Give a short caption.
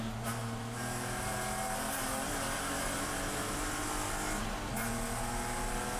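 Inside the cabin of a BMW Spec E46 race car: its straight-six engine pulling at full throttle, the note climbing steadily as speed builds, over road and wind noise.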